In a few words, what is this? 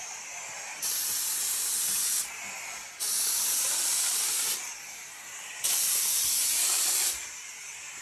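steam mop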